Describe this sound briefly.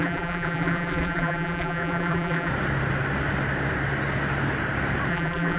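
Helicopter cabin noise in flight: the rotor and engine drone steadily, a constant deep hum under a loud rushing hiss.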